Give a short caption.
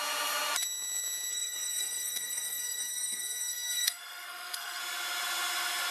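AC TIG welding arc on aluminium, buzzing steadily with a high-pitched hum over a hiss.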